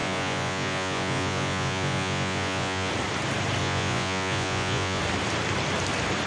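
Light rain falling steadily on a babaçu palm-straw thatch roof, heard from underneath as an even, unbroken patter.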